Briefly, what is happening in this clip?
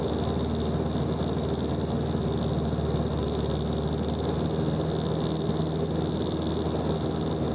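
Single piston engine and propeller of a Van's RV light aircraft running steadily at cruise power in formation flight, a constant drone heard from inside the cockpit.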